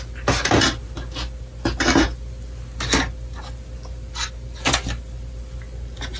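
Plastic paint cups being slid and set down on a work table: a scatter of faint, brief knocks and scrapes, the clearest about half a second in.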